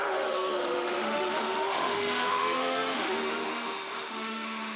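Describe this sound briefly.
Sports prototype race car's engine at full throttle on a hill climb, its pitch climbing and dropping again and again as it revs out and changes gear.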